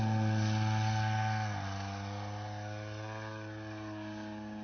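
DLE 55cc single-cylinder two-stroke petrol engine of a 2.2 m Sbach 342 RC aerobatic plane at high throttle, climbing away steeply after takeoff. Its steady buzz fades as it recedes and dips slightly in pitch about two seconds in.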